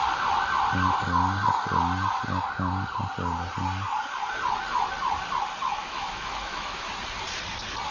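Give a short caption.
Emergency-vehicle siren in a rapid yelp.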